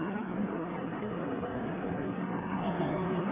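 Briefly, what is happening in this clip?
Paramotor trike's Fresh Breeze Monster two-stroke engine and propeller running steadily in flight.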